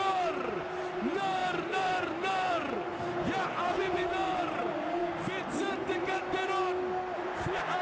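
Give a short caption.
Excited football commentator's voice, shouting and drawing out exclamations over a goal replay, with stadium crowd noise beneath.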